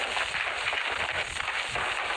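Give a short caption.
Dense crackle and hiss of a worn old film soundtrack.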